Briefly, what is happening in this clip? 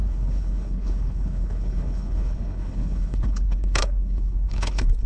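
2008 Volvo XC90's engine running steadily at low speed while being backed into a parking spot.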